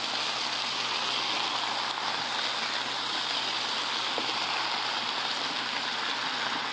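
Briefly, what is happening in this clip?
Cabbage, green beans and Brussels sprouts sizzling steadily as they sauté in a pan, with a few light clicks of a silicone spatula stirring them.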